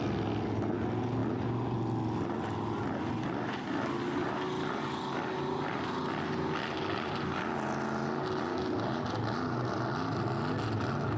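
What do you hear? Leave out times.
Mud-bogging truck's engine revving, loud throughout.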